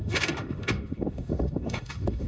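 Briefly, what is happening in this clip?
Metal clattering and scraping, a quick run of knocks, as an Airstream trailer's 12-inch brake drum is worked loose and pulled off its wheel spindle.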